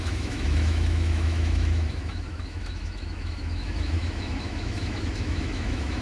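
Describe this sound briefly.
1986 Fleetwood Southwind motorhome's engine running with a steady low rumble, heard from inside the cab as it drives slowly.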